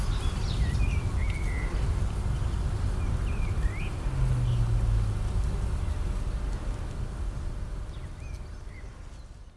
Via Evangelista Torricelli, Verona VR, Italia - Bees on the old railway
Walk along the old railway tracks transformed into a pedestrian path.
Veneto, Italia, 11 June 2021, 15:13